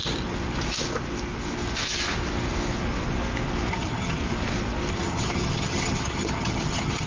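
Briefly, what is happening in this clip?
Aerosol spray paint cans hissing in many short bursts, busiest in the first two-thirds and sparser later, with a few sharp knocks in between.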